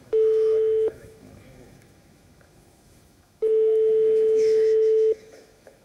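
Telephone ringback tone of an outgoing call ringing unanswered. A steady single-pitch tone is heard twice: a short burst near the start and a longer one of about a second and a half.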